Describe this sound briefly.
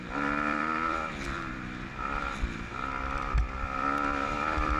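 250 motocross bike engine at race pace, its pitch rising and falling over and over as it accelerates, shifts and rolls off through the turns. Frequent short low thumps run under it, picked up on the helmet camera.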